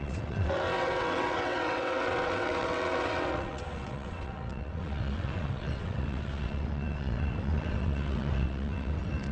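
Air horn of a BNSF freight train's lead locomotive, a GE ES44C4, sounding one long chord of several tones for about three seconds. The diesel locomotives then run with a low rumble that grows louder as the train approaches.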